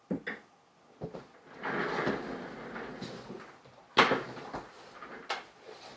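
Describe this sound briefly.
Household handling noises.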